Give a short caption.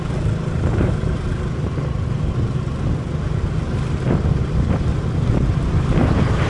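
Scooter engine running steadily while riding through city traffic, with other vehicles passing close by.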